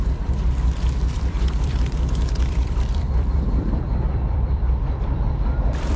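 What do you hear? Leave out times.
Fishing boat's engine running steadily, a low drone, with scattered short knocks over it.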